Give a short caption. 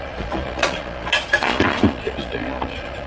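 Hand tools and metal axle hardware clinking and clicking while the rear axle bolt of an Earthway garden seeder is tightened: scattered sharp metallic clicks, some in quick clusters, over a steady background hum.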